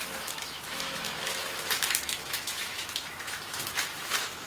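Clear plastic bag of cooked octopus being handled with gloved hands: faint rustling and crinkling, with a few small crackles.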